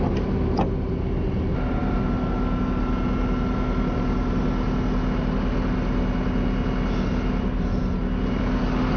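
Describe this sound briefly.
Flatbed tow truck's engine running steadily at idle.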